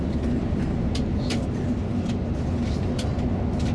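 Steady drone of a coach's engine and tyres at motorway speed, heard from inside the cabin, with a low steady hum and a few short sharp clicks and rattles.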